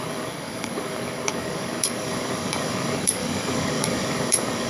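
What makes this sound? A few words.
flashlight switch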